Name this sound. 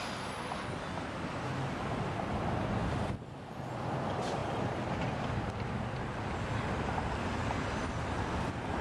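traffic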